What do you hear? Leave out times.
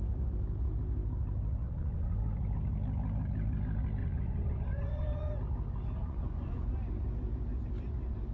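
Car engines running at idle, a steady low rumble, under the chatter of people talking.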